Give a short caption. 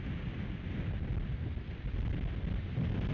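Strong gusting wind buffeting the nest camera's microphone.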